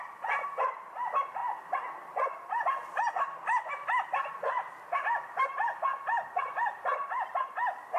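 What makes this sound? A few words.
dog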